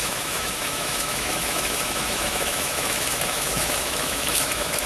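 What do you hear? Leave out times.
Diced swordfish simmering in wine and oil in a frying pan: a faint, steady bubbling hiss.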